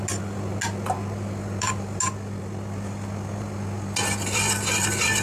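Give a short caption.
Vinegar hitting hot oil and fried garlic in a small pan.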